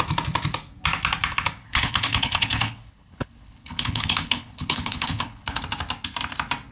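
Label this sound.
mechanical keyboard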